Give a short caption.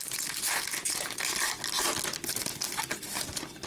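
Shiny wrapper of an Upper Deck hockey card pack being torn open and crinkled by hand.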